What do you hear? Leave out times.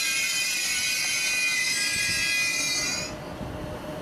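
ICE 3 (class 403) electric trainset rolling slowly past at shunting speed.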